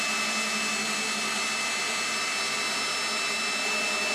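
Cordless drill running fast, spinning the CNC router's half-inch-lead Y-axis lead screw and driving its carriage along the gantry rails: a steady whir with a few constant tones.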